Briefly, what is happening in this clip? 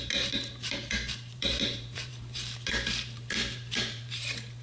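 Chamber brush on a cleaning rod scrubbing inside an AR-15's chamber, scraping and clicking against the metal of the locking lugs and receiver to break loose carbon fouling.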